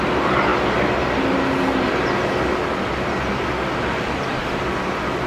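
Distant jet airliner engines running steadily, heard as an even rush of noise with a faint steady hum.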